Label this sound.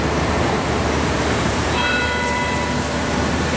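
traffic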